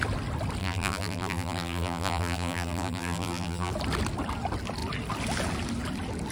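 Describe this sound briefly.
Water splashing and lapping, with many small clicks, as a crowd of mute swans and mallard ducks dabble and jostle for food close by.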